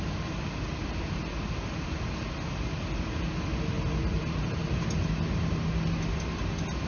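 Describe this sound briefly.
Steady low rumble inside the cabin of an Airbus A380 on the ground before its takeoff roll, engines running at low power.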